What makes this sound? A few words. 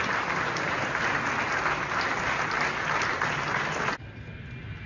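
applause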